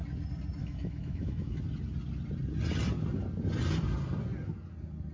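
Exhaust of a 1982 Dodge W150's 318 V8 running, heard from behind the truck: a steady low rumble that swells louder about two and a half seconds in, as if revved, then drops back to idle about a second later.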